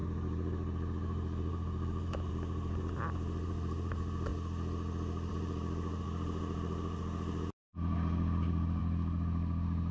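A riverboat's engine running steadily under way, a deep even drone. It drops out for a moment about seven and a half seconds in, then carries on.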